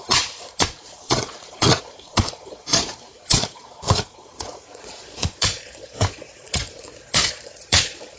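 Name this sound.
chopping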